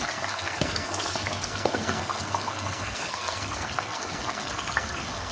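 Dark fish stew simmering in a large aluminium pot, a steady bubbling hiss, with a few faint knocks from a wooden spatula stirring it.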